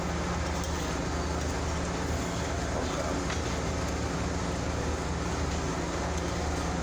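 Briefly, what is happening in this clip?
A steady low mechanical hum under faint background voices.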